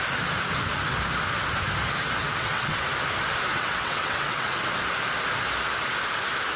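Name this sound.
rain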